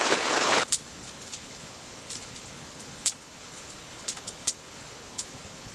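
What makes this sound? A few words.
campfire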